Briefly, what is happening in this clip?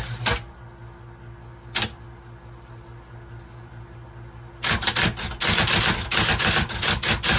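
Brother Correct-O-Ball XL1 electric typewriter being typed on: fast runs of keystrokes, broken by a pause with a few single strikes before the typing picks up again. The machine's motor hums steadily under and between the strokes.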